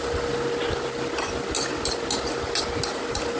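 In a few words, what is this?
fork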